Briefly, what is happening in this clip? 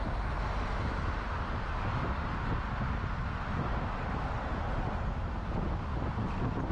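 Road traffic, cars and vans, passing in the next lane, heard from a moving bicycle over a steady low rumble.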